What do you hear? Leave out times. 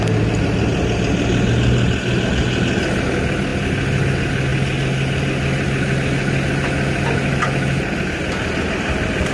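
Flatbed tow truck's engine running steadily at a constant low pitch while its winch draws a car up onto the tilted bed, with a few light clicks.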